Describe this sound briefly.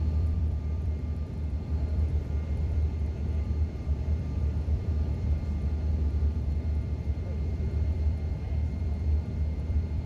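Steady loud cabin drone of a jet airliner in flight, from engine and airflow noise.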